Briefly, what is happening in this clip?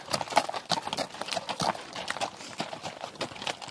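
Hooves of a line of saddled mules walking on a rocky dirt trail, an irregular, overlapping clip-clop of many hoof strikes as the animals pass one after another.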